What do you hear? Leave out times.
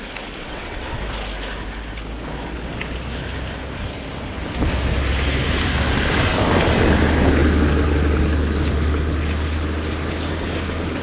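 Wind buffeting the microphone of a camera on a moving bicycle.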